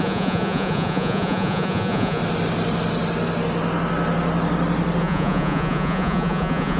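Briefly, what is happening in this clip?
Wood-Mizer LT35 bandsaw sawmill's engine running steadily.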